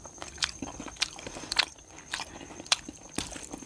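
Close-up eating sounds of a person eating rice and eggplant curry by hand: chewing with irregular sharp clicks.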